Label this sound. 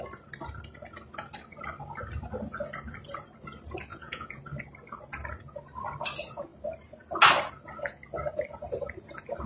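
simmering pot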